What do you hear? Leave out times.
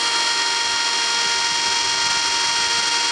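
Large circular saw blade on a small sawmill breast bench, driven by a 5.5 kW three-phase electric motor, running with a steady hum while ripping radiata pine boards. The cutting noise changes in character several times as the boards are fed through.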